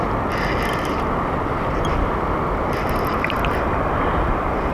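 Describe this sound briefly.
Fishing reel being cranked to retrieve the line, a steady mechanical whir with a few faint clicks, under wind and water noise on the microphone.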